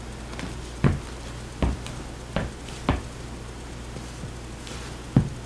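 Air Jordan 3Lab5 sneakers stepping on a hardwood floor as the wearer turns in place and walks off: about six irregular soft thumps, the loudest about a second in and near the end. A low steady hum runs underneath.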